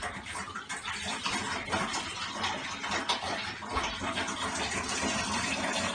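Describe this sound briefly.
Bathtub filling with hot water from the tap: water running and splashing steadily into the tub.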